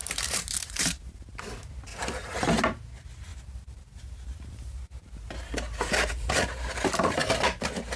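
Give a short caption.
Hands handling board-game components: crinkling the plastic shrink-wrap on a card deck and sliding and flapping a cardboard box insert, in irregular rustling and crackling bursts.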